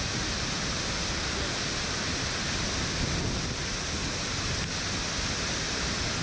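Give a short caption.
Gljúfrabúi waterfall heard from inside its rock cave, close to where the water lands: a loud, steady rush of falling water and spray.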